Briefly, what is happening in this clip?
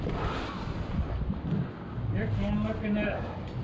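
Handling noise of a man clambering out of a trailer packed with bags, bedding and clothes: rustling and scattered knocks and clatters, with indistinct voices now and then.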